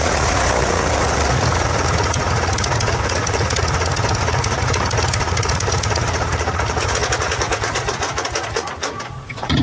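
1946 Aeronca Champ's small four-cylinder engine idling unevenly and winding down as it is shut off: the pulses grow fainter and sparser and stop about nine seconds in. A short clatter follows just after.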